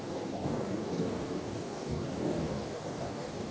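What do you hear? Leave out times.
Steady rain with rolling thunder.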